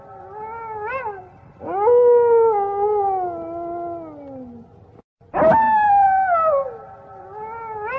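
Canine howling: long drawn-out howls that slide down in pitch, two full ones a few seconds apart, with short wavering calls in between.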